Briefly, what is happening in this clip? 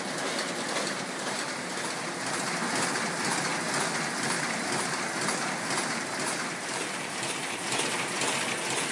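Grutzmacher envelope inserting line running at speed: a steady mechanical clatter made of many fast clicks.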